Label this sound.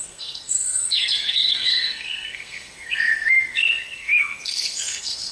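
bird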